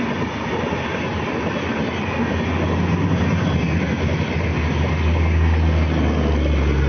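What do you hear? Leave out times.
Indian Railways LHB passenger coaches passing close by at over 100 km/h: a steady rush and rumble of wheels on rail.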